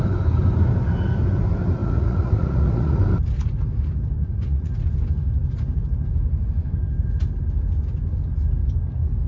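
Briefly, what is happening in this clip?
Steady low rumble and hiss of a Hokuriku Shinkansen train running, heard inside the passenger cabin.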